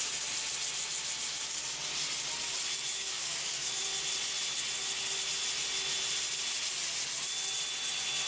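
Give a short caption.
Power sanding: a cordless drill spins a sanding disc against a wooden spindle turning on a lathe, giving a loud, even scratchy hiss with a thin motor whine that shifts pitch now and then.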